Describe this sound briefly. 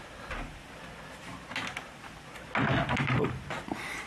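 A few sharp knocks.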